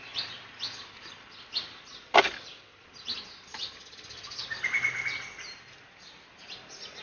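Birds chirping, with short high calls scattered throughout and a quick trill about four and a half seconds in. A single sharp knock a little under two and a half seconds in is the loudest sound.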